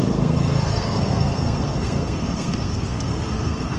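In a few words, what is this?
traffic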